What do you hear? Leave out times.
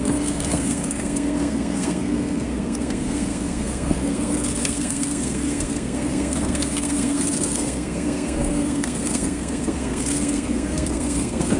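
Hyundai hydraulic excavator's diesel engine running steadily under working load, a constant hum, with a high hiss that swells and fades as the hydraulics move the boom and bucket.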